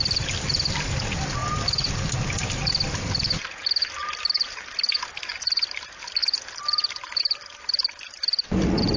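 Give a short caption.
Steady chirping of a cricket at night.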